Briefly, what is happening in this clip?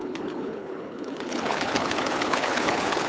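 Domestic pigeons cooing.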